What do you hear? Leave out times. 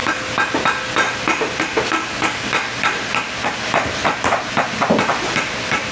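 A hand hammer striking a boot during rebuilding.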